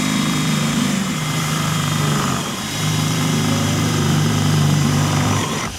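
Cordless drill running at full speed, its bit boring through a 2-inch aluminum bracket strip. The motor runs steadily, then stops near the end.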